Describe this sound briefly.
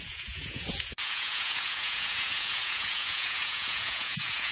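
Steak frying in a hot black pan over campfire embers.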